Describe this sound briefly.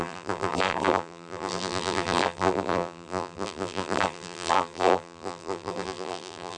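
Scissors cutting through several folded layers of tulle along a paper pattern: a run of irregular short snips with crisp rustling of the net and paper.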